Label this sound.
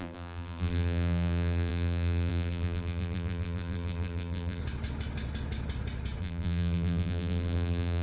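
lawn tractor engine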